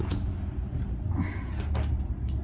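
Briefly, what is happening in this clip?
Cardboard oracle cards handled on a tabletop.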